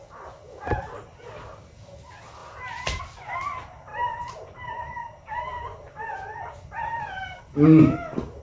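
Two-week-old puppies whining in a run of short, high, wavering cries, about one every half second, with a louder, lower call near the end. A couple of faint knocks early on.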